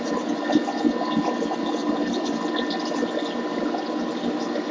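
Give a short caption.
Thermomix TM6 running at speed 5, its blades churning thick cheesecake batter in the closed bowl: a steady whirring churn with a faint motor whine.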